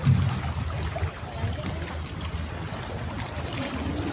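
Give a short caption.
Wind rumbling on the microphone over small sea waves lapping at shore rocks.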